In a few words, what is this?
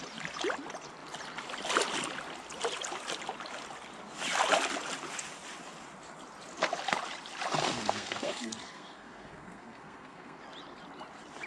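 fish splashing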